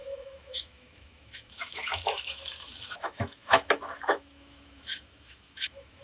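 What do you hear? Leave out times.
Hands at work potting succulents: scattered light taps and clicks with small rustles.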